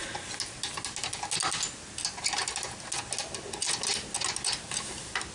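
A hand screwdriver turning in the screws of a Harley-Davidson Sportster's aluminium cam cover under light pressure, making faint, quick metal clicks in irregular clusters.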